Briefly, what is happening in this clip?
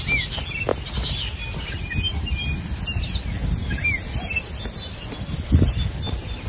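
Wild birds chirping in short sliding calls.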